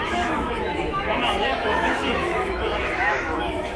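Indistinct chatter of several visitors' voices talking at once, no words clear.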